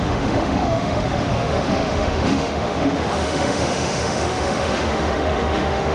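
A diesel locomotive hauling passenger carriages passes close by: its engine running and steel wheels running over the rails, a loud steady noise throughout.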